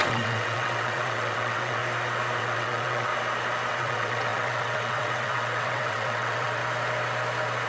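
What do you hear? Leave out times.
Metal lathe running steadily during a single-point thread-chasing pass on an aluminum part, a steady motor hum with cutting noise.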